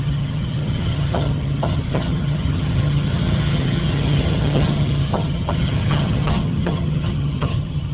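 Meat cleaver chopping a bone-in roast duck on a round wooden chopping block: about ten irregular sharp knocks, more of them in the second half, over a steady low rumble.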